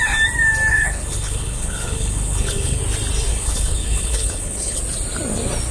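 A rooster crowing once, its drawn-out, slightly wavering call ending about half a second in, over a steady low rumble.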